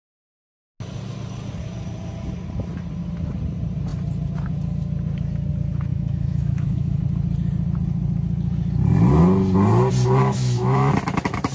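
Subaru Legacy GT-B's turbocharged flat-four engine, converted to a single twin-scroll turbo, running at a steady speed with occasional sharp cracks, then revving up hard about eight and a half seconds in, wavering at high revs with a burst of pops and falling away near the end. This is the sound of a launch-controller test on the remapped ECU.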